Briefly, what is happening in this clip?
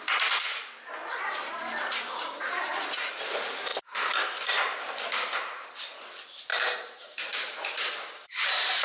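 Light clinks, taps and clatter of a metal carpenter's square and hardwood stair pieces being handled and set against the steps. The sound breaks off abruptly a few times.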